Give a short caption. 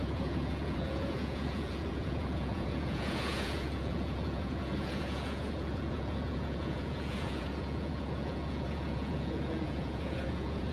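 Steady low drone of a boat's engine heard from on board.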